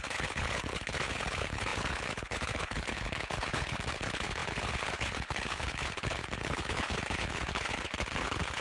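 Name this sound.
firecracker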